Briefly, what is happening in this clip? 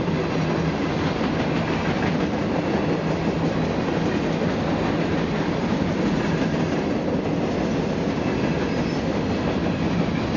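Covered hopper cars of a freight train rolling past, steel wheels clickety-clacking over the rail joints in a steady run.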